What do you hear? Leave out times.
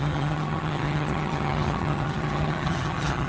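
Electric fan running steadily with a constant hum.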